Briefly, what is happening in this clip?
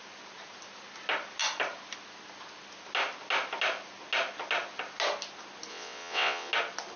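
Metal spoon clicking and clinking against a glass bowl, a plate and the bread while mint chutney is scooped and spread: a run of irregular small sharp clicks.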